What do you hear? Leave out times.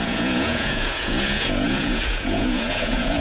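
Enduro dirt bike engine revving up and down unevenly as it climbs a loose, rocky trail.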